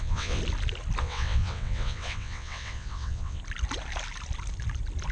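Water splashing and trickling around a kayak in short, irregular splashes, over a steady low rumble.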